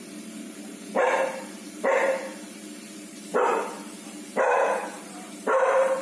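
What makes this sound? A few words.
dog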